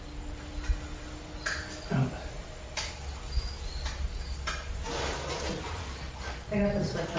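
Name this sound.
hand tools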